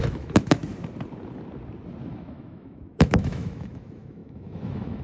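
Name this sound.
fireworks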